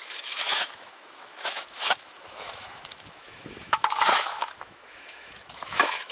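Shovel digging into rocky creek-bank gravel: about four crunching, scraping strokes a second or two apart, stones clinking against the blade.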